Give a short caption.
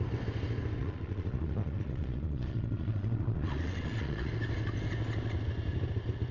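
Dirt bike engine running at a fairly steady note while riding along a sandy dirt track, heard from on board the bike.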